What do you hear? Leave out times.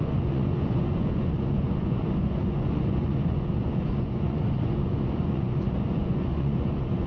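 Steady airliner cabin noise while taxiing after landing: the engines running at taxi power, heard from inside the cabin as a constant rumble with two faint steady hums.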